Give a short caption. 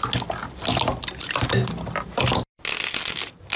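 Hands crushing a pile of brittle curled shavings, a dense continuous crackling crunch.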